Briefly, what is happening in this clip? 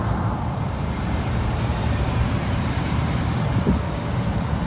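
2016 GMC Sierra 1500 Denali's V8 engine idling steadily.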